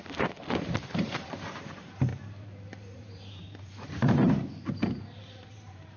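Handling noise: several sharp knocks and scuffing rustles as the phone is moved and bumped against wooden furniture, a group in the first second or so and a louder cluster about four seconds in, over a faint low steady hum.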